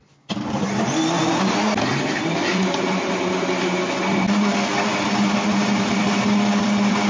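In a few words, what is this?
blender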